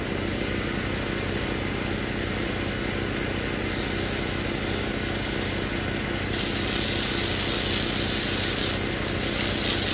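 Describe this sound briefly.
A vehicle engine idling steadily, a low, even hum that does not change pitch.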